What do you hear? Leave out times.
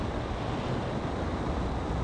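Wind buffeting the microphone of a camera mounted outside a moving car, over the rumble of tyres on rough, cracked asphalt.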